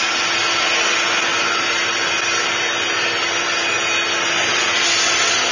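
CNC router spindle cutting into a panel, a steady, unbroken cutting noise with a constant whine held underneath.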